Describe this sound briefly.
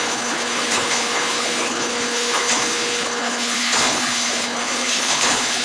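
Accu-Systems VX multi-spindle CNC machine drilling and routing wood panels.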